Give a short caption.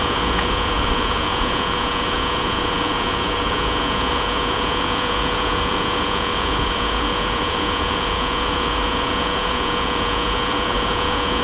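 Desktop computer's SMPS (power supply) running: a steady fan whir with several steady high whining tones over it.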